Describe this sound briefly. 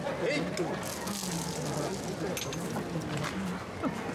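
A man's low voice intoning in long, level-pitched phrases over a faint background murmur, with a few small sharp clicks.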